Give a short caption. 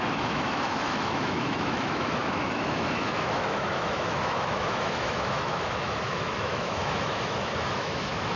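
Single-engine military jet landing and rolling along the runway: a steady jet rush.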